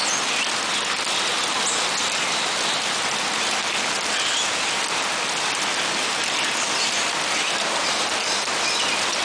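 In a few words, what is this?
rain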